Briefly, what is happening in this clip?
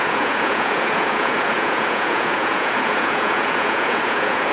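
Steady, even rushing background noise, with a few faint short chirps; no stag roar stands out.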